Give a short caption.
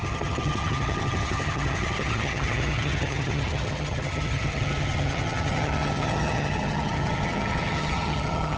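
Helicopter landing close by: a rapid rotor beat over the engine, with a faint thin whine.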